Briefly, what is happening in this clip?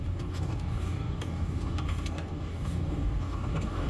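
Blizzard wind and blowing snow rushing over the microphone, a steady low rumble.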